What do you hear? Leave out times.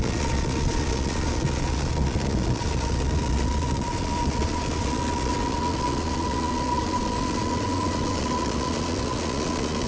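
Norfolk Southern GE diesel locomotives under way, heard from a vehicle pacing them: a steady, loud engine drone with a thin whine that slowly rises in pitch.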